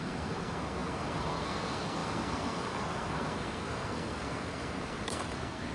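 Steady rushing of the minibus cabin's air-conditioning blower. About five seconds in there is one sharp double click.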